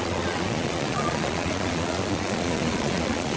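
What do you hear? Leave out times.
Rapids of a rocky river rushing steadily over stone ledges, an even hiss of fast water.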